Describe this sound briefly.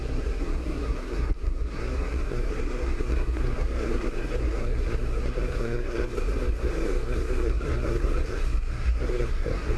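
Go-kart engine accelerating.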